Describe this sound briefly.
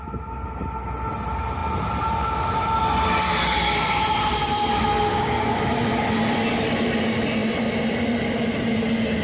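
Empty iron-ore train passing, led by GE ES44ACi and AC44i diesel-electric locomotives.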